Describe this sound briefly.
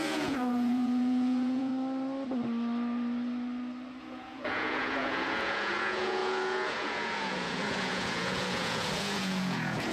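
Race car engines at hard throttle on a hillclimb, several cars in turn, each engine's pitch climbing and dropping again and again. The sound changes abruptly a few times as one car's run gives way to the next.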